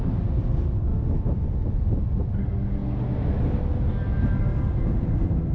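Steady low rumble of a car being driven, road and engine noise with no distinct events.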